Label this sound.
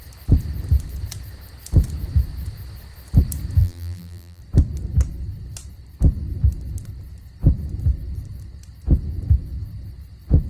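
thumping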